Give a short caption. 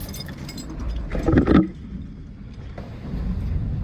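A fishing boat's engine running steadily beneath the clatter of shells, starfish and mantis shrimp being raked and sorted by hand on the deck.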